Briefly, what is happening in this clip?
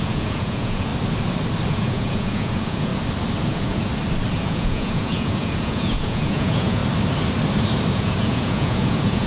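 Steady rushing of a forest valley stream, with a few faint clicks.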